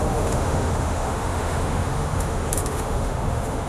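Steady low outdoor rumble, with a few faint clicks near the start and again around the middle.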